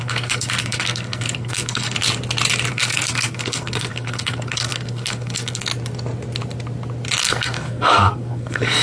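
Small clear containers handled in the fingers close to the microphone: a rapid run of little clicks and crinkles, louder about seven seconds in, over a steady low hum.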